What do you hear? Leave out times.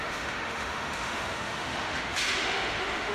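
Ice hockey play echoing in an indoor rink: sharp cracks of sticks, puck and players hitting the boards and ice, about five hard hits, over a steady rink din.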